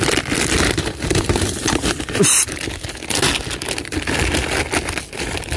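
A plastic packet crinkling and rustling as it is torn open by hand, with irregular crackles throughout. There is one loud, sharp burst about two seconds in.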